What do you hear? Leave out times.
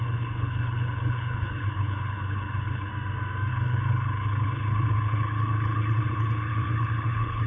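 Motorcycle engine running at road speed while riding.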